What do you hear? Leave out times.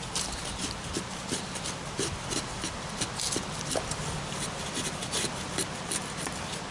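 Knife blade shaving curls off a resin-soaked fatwood stick.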